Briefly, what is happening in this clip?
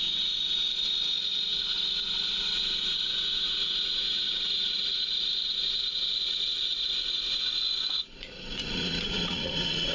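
Bandsaw running and ripping through a laminated wood blank: a steady high whine with the noise of the blade cutting.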